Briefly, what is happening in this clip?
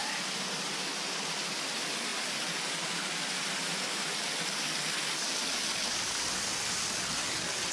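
A waterfall pouring onto rocks close by: a loud, steady rush of water.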